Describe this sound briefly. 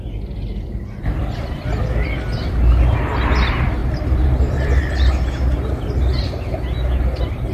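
Birds chirping now and then, short calls repeated a few times, over a low steady outdoor rumble with two soft swells of noise.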